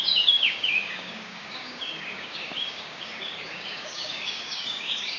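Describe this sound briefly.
Steady rushing of water pouring over a stream weir.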